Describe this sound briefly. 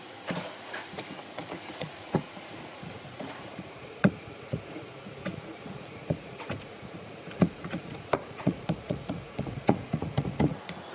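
Long chisel blade driven by hand into a rotten tree stump, chopping and breaking out the decayed wood.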